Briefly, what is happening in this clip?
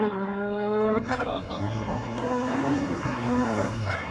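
Rally cars driven hard one after another, engines revving high and dropping back with each gear change.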